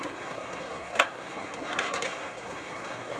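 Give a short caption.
Steady drone of a salmon seiner's engine and deck machinery, with a handful of sharp metallic clanks and knocks at scattered moments.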